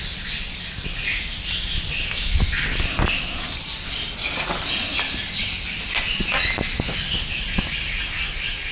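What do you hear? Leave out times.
Edible-nest swiftlets twittering in the dark of their nesting house.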